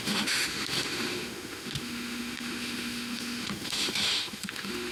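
Camcorder handling noise: a rush of wind on the microphone at the start, scattered sharp clicks, and twice a steady low hum of the zoom motor, each lasting about a second and a half.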